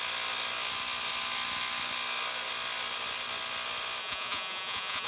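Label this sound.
air hammer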